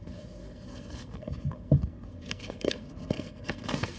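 Pages of a paper textbook being turned and handled: a run of papery rustles and soft knocks that starts about a second in.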